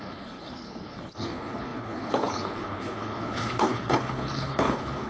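Tennis ball being hit by rackets and bouncing on a hard court: four sharp pops from about two seconds in, over a low steady hum.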